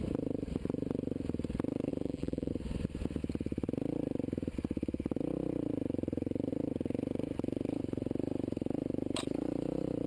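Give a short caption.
Husqvarna TE511 dirt bike's single-cylinder four-stroke engine running under varying throttle.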